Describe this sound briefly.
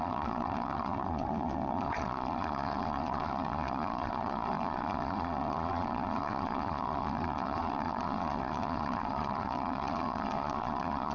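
Steady engine drone of a slow-moving vehicle, unchanging in level, with a few faint clicks.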